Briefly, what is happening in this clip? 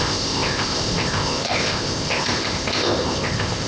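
Steady hiss with a low hum.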